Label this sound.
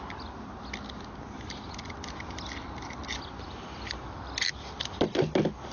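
crimping tool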